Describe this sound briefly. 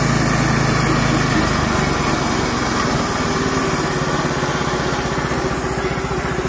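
Kohler Pro 15 gasoline engine of a Clarke bandsaw mill running hard while the band blade cuts white pine.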